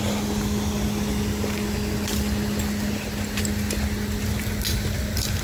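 A steady low mechanical hum, with a few faint sharp clicks scattered through it.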